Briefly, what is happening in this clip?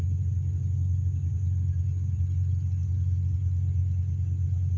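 Steady low drone of a running engine, unchanging in level and pitch.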